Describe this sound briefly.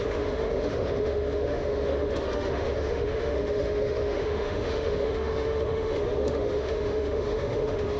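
Steady rumbling noise of a mountain bike rolling downhill: wind on the microphone and tyre noise, with a constant hum underneath.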